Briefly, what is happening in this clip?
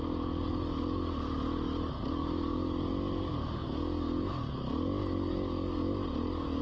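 Off-road motorcycle engine running hard.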